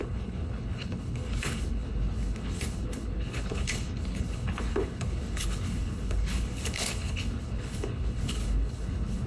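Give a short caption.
Paper banknotes rustling and crinkling as dollar bills are pulled out of a clear plastic cash envelope and laid out on a desk.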